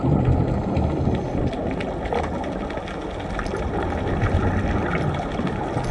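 Underwater ambient noise picked up by a camera in its housing: a steady dense low rumble and hiss with scattered faint crackles.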